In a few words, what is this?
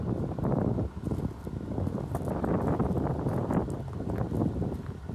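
wind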